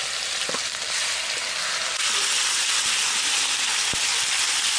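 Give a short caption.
Spice paste sizzling and frying in hot mustard oil in a metal kadai as a spatula stirs it, with a few light clicks of the spatula on the pan.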